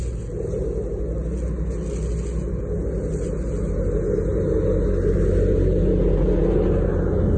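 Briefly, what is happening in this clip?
A steady, low motor-like hum with scraping and rubbing noise close to the microphone.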